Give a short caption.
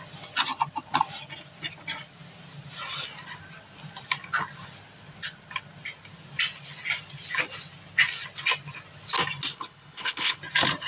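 Hands fitting a black neutral wire to the terminals of a switch-and-socket board: scattered light clicks and taps of copper wire and terminal screws, with a few short rustles of insulated wire, over a faint steady low hum.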